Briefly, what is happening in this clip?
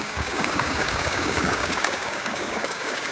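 Steady rush of running water with small splashes scattered through it, and faint voices in the background.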